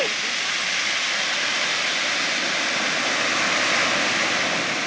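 Surf on a gravel beach: a wave breaking and rushing up the shore, the noise swelling to a peak about four seconds in and then easing. A brief voice-like call right at the start.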